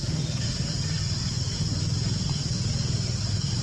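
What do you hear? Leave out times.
Steady outdoor background noise: a low hum under a steady high-pitched drone.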